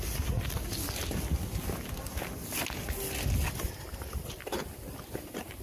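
Footsteps on a street with the low rumble of wind and handling on a hand-held phone's microphone, and a few sharp knocks around the middle.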